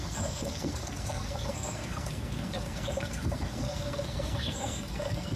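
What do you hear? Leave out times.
Hands smoothing and patting damp sand flat in a plastic utility tray: soft scraping with a few light taps, over a steady background hum.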